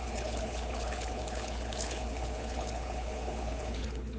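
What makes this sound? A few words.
pouring water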